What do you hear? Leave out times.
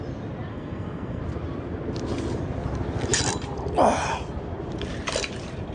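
Body-mounted microphone picking up clothing rustle, brush and footsteps as an angler climbs down rocks at the water's edge holding his rod, under a steady rumble, with scattered sharp clicks.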